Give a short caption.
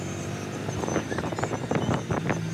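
Auto-rickshaw's small engine running with a steady drone, heard from inside the moving auto.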